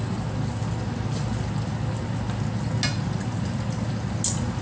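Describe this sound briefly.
Ginger-soy sauce simmering around a fried fish in a frying pan, with a steady bubbling sizzle and a few sharp pops.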